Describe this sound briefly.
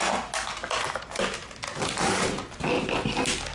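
Irregular clicks, taps and crinkles of small plastic WWE Rumblers wrestling figures being unpacked from their plastic packaging and handled on a tabletop.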